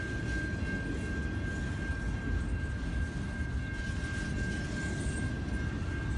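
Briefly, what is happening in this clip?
Double-stack container freight cars rolling past on the rails: a steady, unbroken rumble of wheels on track, with a continuous high-pitched squeal over it.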